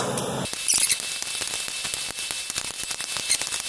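Ratchet of a torque wrench clicking in a fast run, about eight clicks a second, as the differential's housing bolts are run down and tightened. The run starts just under a second in and stops just before the end.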